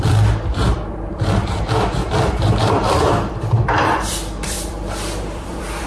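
Scraping and rubbing from handwork at a kitchen counter: several irregular strokes with soft knocks, which stop about four seconds in.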